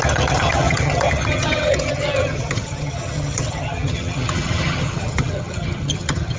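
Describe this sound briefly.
Basketball bouncing on a concrete court amid players' and spectators' shouts.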